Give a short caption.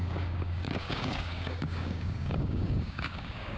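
Aggressive inline skate wheels rolling over a concrete skatepark bowl: a steady rough rolling noise with a string of sharp clacks as the skates cross joints and transitions.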